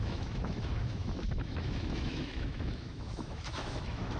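Wind buffeting the microphone of an action camera on a riding snowboarder, with a low rumble throughout and the snowboard's edges scraping over the snow in short rasps.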